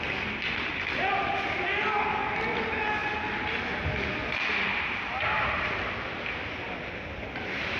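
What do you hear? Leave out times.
Ice hockey game sound from the stands: indistinct voices of players and spectators over the rink's ambience.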